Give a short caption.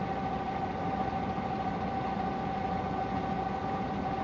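Steady hum of a car idling, heard from inside the cabin, with a steady mid-pitched tone held unchanged over it.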